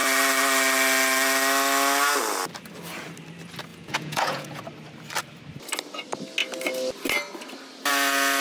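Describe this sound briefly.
Woodland Mills portable bandsaw sawmill running with a steady pitched sound in four stretches, each one sliding down in pitch as it stops. Between the stretches come sharp wooden knocks as slabs and boards are handled.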